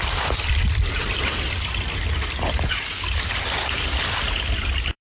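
Shallow creek water trickling faintly over rock, with a low rumble and a few soft knocks; the sound cuts off to dead silence about five seconds in.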